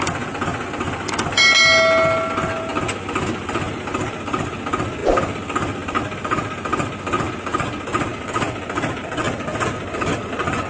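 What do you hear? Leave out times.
Toy tractor's motor running as its front blade pushes sand.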